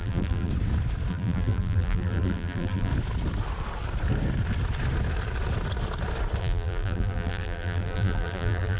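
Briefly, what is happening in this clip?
Riding noise from a mountain bike descending a wet dirt trail: wind buffeting the camera microphone over the rattle of the bike and its tyres on the dirt.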